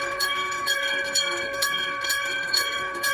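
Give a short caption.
Electric-bell (denshō-type) railway crossing warning bell.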